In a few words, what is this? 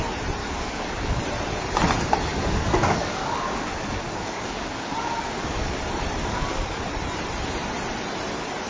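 floodwater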